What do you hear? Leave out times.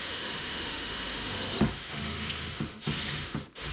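Cordless drill boring with a 5/16-inch bit through the top skin of a kayak launcher's crossbar.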